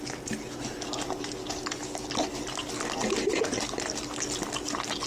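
Beagle licking and smacking soft food off a metal spoon: quick, irregular wet licks and clicks of the spoon against its teeth, with a brief squeaky sound about three seconds in.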